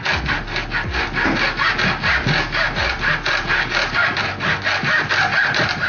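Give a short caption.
Hacksaw cutting through a braided steel-mesh fuel hose wrapped in electrical tape and clamped in a vise, in fast, even back-and-forth strokes.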